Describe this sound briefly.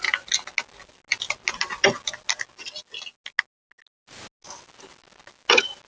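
Monk parakeets feeding at a seed tray: rapid, irregular sharp clicks of beaks cracking seed shells and knocking on the feeder.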